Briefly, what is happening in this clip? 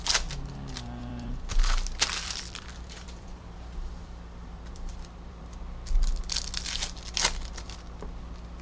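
Foil wrappers of Panini Mosaic Fast Break trading-card packs being torn open and crinkled, in repeated irregular bursts with sharp clicks, over a steady low hum.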